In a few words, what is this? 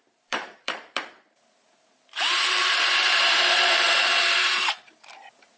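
drill and hammer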